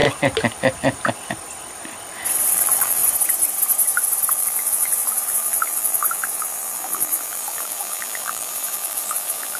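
A quick run of about six light splashy pops as a bait fish on a line is popped against the creek surface to imitate a sick fish. From about two seconds in, a steady high-pitched insect chorus takes over, with scattered faint ticks.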